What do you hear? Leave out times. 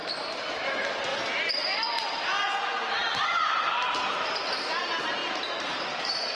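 Sounds of an indoor basketball game: the ball bouncing on the court, short high sneaker squeaks, and players and spectators calling and shouting, all echoing in a large sports hall.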